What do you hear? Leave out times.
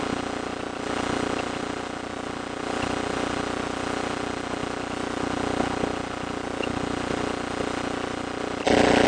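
Steady drone of a single-engine RV light aircraft's piston engine and propeller in flight, heard faintly through the cockpit headset audio as a low, even hum.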